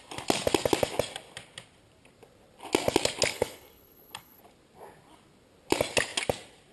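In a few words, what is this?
paintball marker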